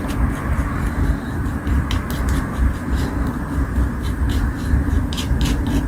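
Paintbrush mixing paint on a cardboard palette: faint, irregular little ticks and scrapes of the bristles and handle over a low steady hum.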